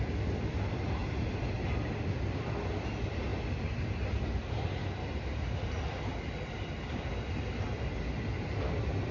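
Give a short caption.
Empty container flat wagons of a freight train rolling past, a steady rumble of steel wheels on the rails.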